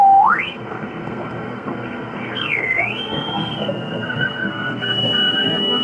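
ICOM IC-7700 HF transceiver's receiver audio while tuning across the 80-metre band: hiss with whistling carrier tones that glide up and down in pitch as the dial turns, settling into a steady high whistle once tuning stops. Near the end the hiss turns suddenly brighter and fuller.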